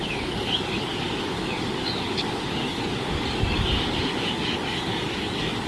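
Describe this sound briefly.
Small birds chirping on and off in short, quick sweeping calls over a steady low background rumble.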